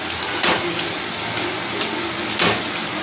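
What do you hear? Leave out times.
Handling noise as boiled grated daikon is pressed by hand in a plastic colander to drain its water, with three sharp knocks over a steady hiss.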